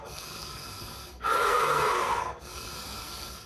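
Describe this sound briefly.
A person breathing deeply and audibly in a paced breathing exercise.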